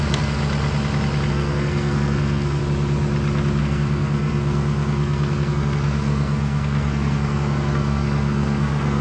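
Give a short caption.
Bandit wood chipper running hard at full throttle, a loud steady engine drone.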